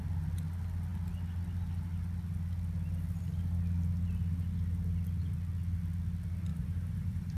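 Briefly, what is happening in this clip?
A steady low hum that holds at one pitch, with nothing else standing out above it.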